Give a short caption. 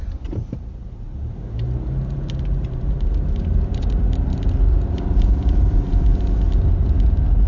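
Car driving on a snow-packed road, heard from inside the cabin: a steady low rumble of engine and tyres.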